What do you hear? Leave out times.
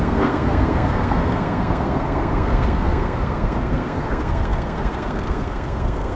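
City street traffic, a steady rumble of passing vehicles that swells and fades.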